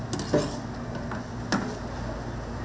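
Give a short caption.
Steady hiss and crackle of chicken deep-frying in oil, with a low hum and a few sharp clicks and knocks of utensils.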